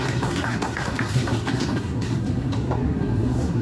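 Steady low rumble inside a passenger train carriage, with scattered light clicks throughout.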